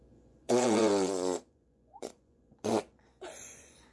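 An arm fart: lips pressed to a forearm blow a loud, buzzing raspberry with a wavering pitch for almost a second. A shorter burst of sound follows about two seconds later.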